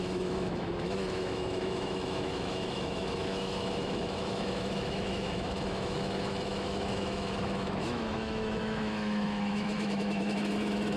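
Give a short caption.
1990 Yamaha Banshee ATV's parallel-twin two-stroke engine running under way on a dirt track. It mostly holds a steady pitch.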